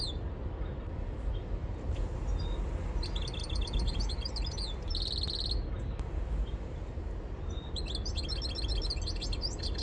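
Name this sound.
goldfinch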